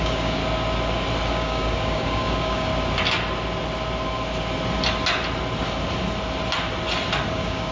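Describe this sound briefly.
Lincoln 305D diesel engine-driven welder running steadily.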